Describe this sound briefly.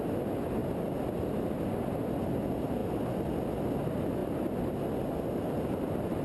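Cessna 172R's four-cylinder Lycoming piston engine and propeller running steadily, heard from inside the cabin with the rush of airflow.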